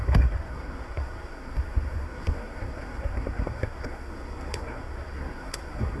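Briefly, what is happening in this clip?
Computer keyboard taps and mouse clicks over a steady low hum.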